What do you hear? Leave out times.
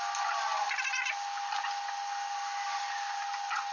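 Handling noises from taking apart a drone: a few sharp clicks and knocks of parts and tools.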